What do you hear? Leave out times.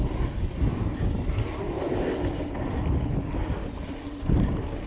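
Wind buffeting the microphone of a camera riding along on a mountain bike, with the rumble of the bike over the trail and a few sharp knocks.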